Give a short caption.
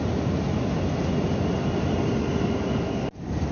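Diesel locomotive GU 49012's engine running steadily, a dense rumble with a faint steady whine over it.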